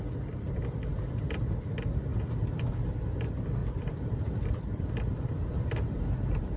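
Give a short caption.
Ford F-350 pickup driving slowly over a gravel dirt track, heard from inside the cab: a steady low rumble of engine and tyres.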